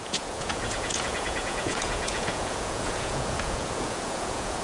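Outdoor ambience: a steady hiss with scattered light ticks, and a fast high-pitched trill of evenly spaced pulses, lasting about a second midway through the first half and starting again near the end.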